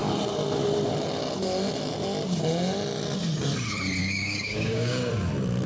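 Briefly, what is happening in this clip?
Chevrolet Chevette wagon doing a long burnout and drifting in circles: the engine revs up and down at high rpm in repeated pulls while the rear tyres squeal and skid almost without a break.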